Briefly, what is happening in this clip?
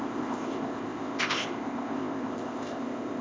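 A steady mechanical hum with one strong constant low tone, and a few brief clicks scattered through it.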